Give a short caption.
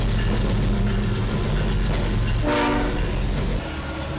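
Locomotive horn sounding in several blasts.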